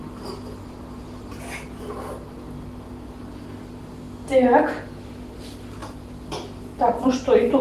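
Fork faintly clicking and scraping against a frying pan as noodles are lifted out, with a woman's voice murmuring briefly about four seconds in and again over the last two seconds, louder than the clicks.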